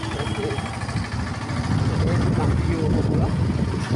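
Motorcycle running along the road, a steady low rumble of engine and wind on the microphone that grows louder about halfway through, with a voice talking over it.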